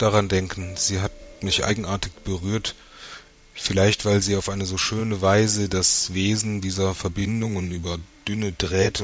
Pias Geschichte - P.s Geschichte